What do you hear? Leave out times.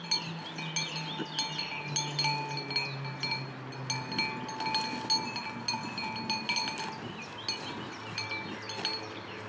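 A small metal bell or chimes clinking and tinkling irregularly, many quick strikes ringing on the same few pitches, over a low steady hum that steps down in pitch.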